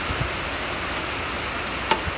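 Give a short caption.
A steady hiss with a few light clicks and knocks from a socket wrench being worked on a bolt.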